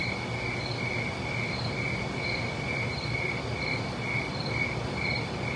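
Insect chirping, a cricket-like pulse repeating about twice a second, over a steady low rumble of ambience.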